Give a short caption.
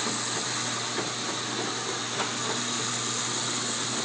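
Raynor Control Hoist Basic jackshaft garage door operator running, lifting a high-lift sectional door: a steady motor hum under the whir of the door rolling up its tracks.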